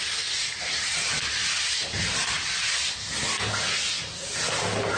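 Whiteboard eraser rubbing across a whiteboard in repeated wiping strokes.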